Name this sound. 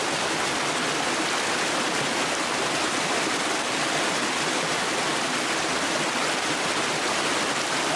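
stream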